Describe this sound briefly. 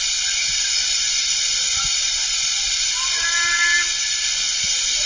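Steady hiss of escaping steam from the steam locomotive standing at the platform.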